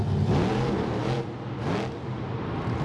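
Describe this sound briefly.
Bigfoot monster truck's engine revving hard and easing off again and again, with several sharp crunches as its tyres run over flattened car bodies.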